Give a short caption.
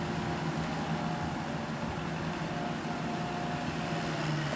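Kubota tractor's diesel engine running steadily while pulling a rotary tiller.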